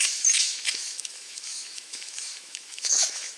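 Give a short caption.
Czechoslovakian wolfdog puppies suckling at their mother's teats: a scatter of short sucking and smacking clicks.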